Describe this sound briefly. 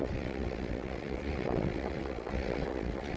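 Wind buffeting the microphone on a ferry's open deck, over the low rumble of the ship under way.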